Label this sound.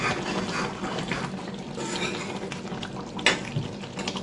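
ladle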